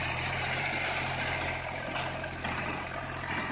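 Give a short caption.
Tractor's diesel engine running steadily while the tractor is stuck in deep mud.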